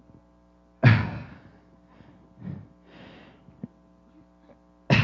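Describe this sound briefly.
A man's heavy exhalations close to a handheld microphone.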